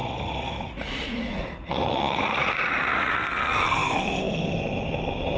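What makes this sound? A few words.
human growl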